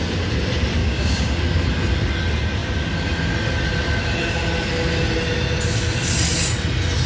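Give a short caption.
Double-stack container freight train rolling past: a steady heavy rumble of steel wheels on the rails.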